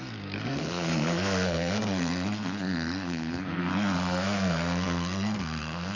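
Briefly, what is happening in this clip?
Motocross bike engines revving hard, their pitch climbing and falling over and over as the riders work the throttle around the track.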